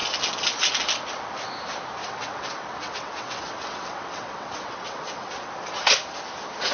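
Crosman Shockwave break-barrel air rifle being handled between shots, cocked and loaded for the next shot: a run of small clicks and rubs, then one sharp loud click about six seconds in and a few more clicks soon after.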